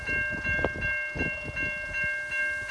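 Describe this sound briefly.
Level crossing warning bells ringing steadily as a diesel XPT passenger train approaches slowly in the distance. Under the bells is an irregular low rumble with many short knocks.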